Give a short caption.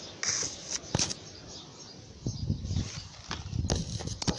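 Handling noise from a phone being moved right at its microphone.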